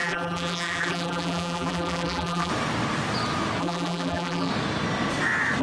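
A crow cawing in pairs of calls, twice at the start and twice near the end, over steady outdoor background noise.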